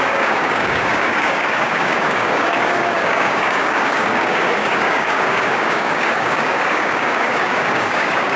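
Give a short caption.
Large audience applauding steadily with a dense, even clatter of many hands.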